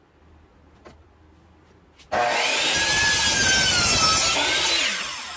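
Power mitre saw switched on about two seconds in and cutting through a stack of laminate flooring boards. Its blade whine dips as the blade bites and recovers, then the saw spins down and fades away.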